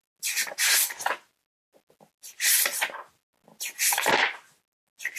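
Pages of a thick paper book being turned by hand: four papery swishes, about one every second and a half.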